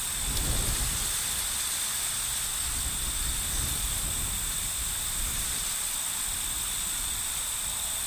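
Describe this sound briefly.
Open-field ambience: a steady, unbroken high-pitched insect drone.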